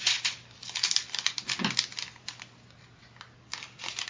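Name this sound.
plastic bag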